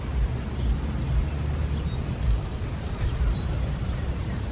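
Outdoor background: a low, uneven rumble with no distinct events, and a faint high trill pulsing evenly above it.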